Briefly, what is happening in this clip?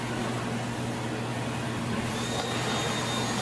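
A Dixie Narco 5591 vending machine's refrigeration unit running.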